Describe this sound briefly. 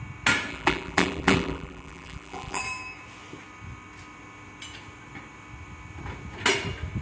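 Sharp metallic strikes of a tool on a truck wheel being worked on a tyre changer.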